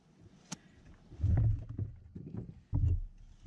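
Handling sounds in a fishing kayak: a sharp click about half a second in, then a series of low, heavy thumps and bumps.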